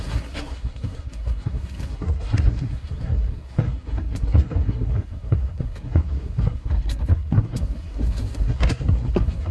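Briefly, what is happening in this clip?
Mule walking: irregular knocks of its hoof steps over a low, uneven rumble on the microphone.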